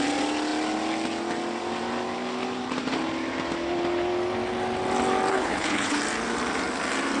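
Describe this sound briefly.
Several Can-Am race cars, mostly big Chevrolet V8s, accelerating past one after another. The engine pitch climbs and drops back at each upshift, over and over.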